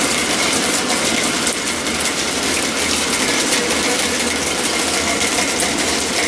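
Flake ice machine running: its rotating scraper shaves ice off the frozen drum wall, giving a steady mechanical drone with a dense fine crackle of ice breaking away.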